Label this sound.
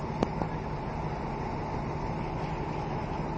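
ship engine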